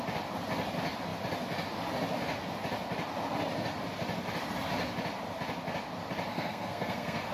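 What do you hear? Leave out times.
Express train passing at speed. The locomotive horn sounds a short blast.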